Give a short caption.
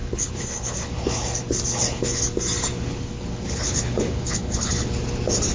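Dry-erase marker writing on a whiteboard: clusters of short scratchy strokes as letters are drawn, with a few light taps.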